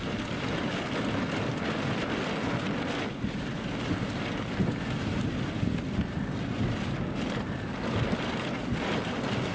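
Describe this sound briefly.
Steady rushing noise of rain and wind from a thunderstorm, with no clear breaks.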